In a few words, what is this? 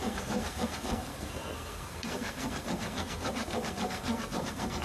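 metal file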